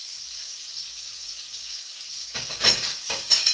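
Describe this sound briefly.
Food frying in a pan on the stove.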